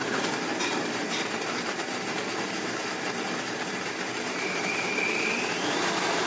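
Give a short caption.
High-powered countertop blender pureeing soaked dried apricots in water. It starts at a lower speed.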